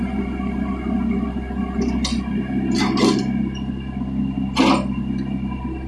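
Komatsu PC40MR mini excavator's diesel engine running steadily as the hydraulics work the arm and bucket, with a few sharp metallic knocks from the working gear, the loudest about five seconds in.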